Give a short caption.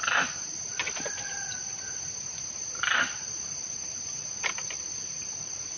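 A steady high-pitched drone of insects.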